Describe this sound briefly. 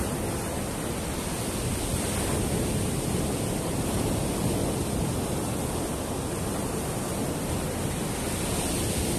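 Surf breaking on a sandy beach and washing around rocks.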